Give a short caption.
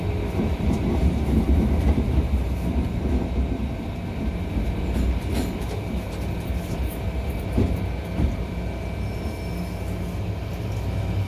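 Cabin sound of an MTR M-Train electric multiple unit under way: a steady low rumble of wheels on rail and running gear.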